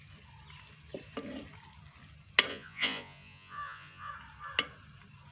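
Wooden spoon stirring cauliflower curry in a clay pot, knocking sharply against the pot about five times. Two short crow caws in the background about three and a half seconds in.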